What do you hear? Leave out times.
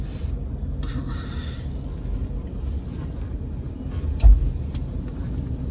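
Steady low rumble of a car's engine and road noise heard from inside the cabin.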